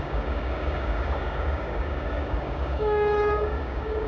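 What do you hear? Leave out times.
WDP4 diesel locomotive hauling a passenger train, a steady low rumble of engine and wheels.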